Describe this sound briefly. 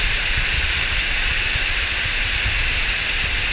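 Floodwater overflowing a stone masonry dam after heavy rain, falling down the full face of the spillway: a steady, heavy rushing hiss with a low uneven rumble beneath.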